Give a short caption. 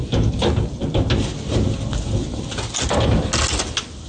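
A metal-framed door rattling and clicking as a small child works its handle.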